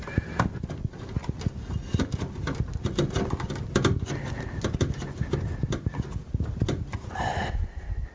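Corrugated plastic washing-machine discharge hose crackling and clicking as it is twisted and pushed onto a barbed fitting: a dense, irregular run of small clicks.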